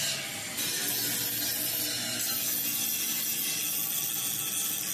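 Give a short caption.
Handheld angle grinder with a yellow abrasive disc grinding a steel frame: a steady high grinding hiss.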